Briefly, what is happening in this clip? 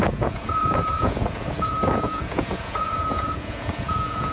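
Cat 325F excavator's diesel engine running while it lifts a concrete block, with scattered knocks and clanks.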